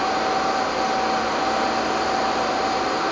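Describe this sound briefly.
A steady, unchanging machine drone with a constant whine running through it.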